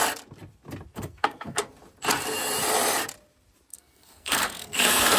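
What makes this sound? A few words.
impact wrench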